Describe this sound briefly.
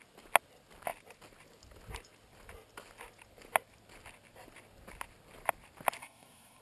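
Footsteps on a gravel road.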